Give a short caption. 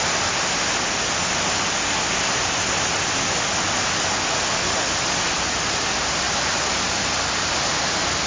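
Steady rush of the World Trade Center Memorial South Pool waterfalls, water falling in sheets down the pool's walls into the basin: an even, unbroken hiss.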